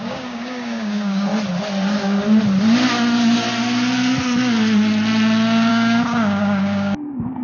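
Rally car engine running hard at high revs as the car passes, a steady tone that dips briefly in pitch a few times. Near the end it cuts off abruptly, leaving a duller steady drone.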